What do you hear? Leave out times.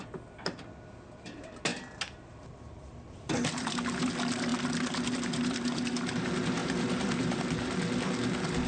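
Commercial planetary stand mixer with its steel bowl: several metal clinks and knocks as the bowl is handled.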